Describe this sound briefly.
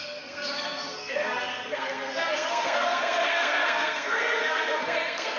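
Spectators and players talking and calling out in an echoing school gym, with a basketball being dribbled on the hardwood.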